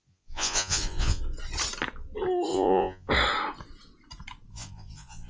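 Hands working a laptop motherboard loose from its plastic chassis: irregular clicks, taps and scraping of plastic and circuit board, with two short pitched strained sounds about two and a half and three and a half seconds in.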